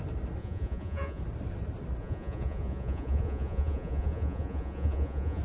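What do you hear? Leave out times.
Bus engine and road noise rumbling steadily from inside a moving bus.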